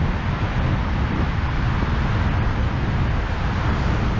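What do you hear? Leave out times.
Steady road noise of a car driving through a road tunnel: a deep, constant rumble under a rushing hiss that swells a little now and then.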